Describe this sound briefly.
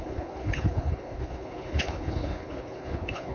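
Close-miked chewing of a mouthful of vegetable lo mein with the mouth closed.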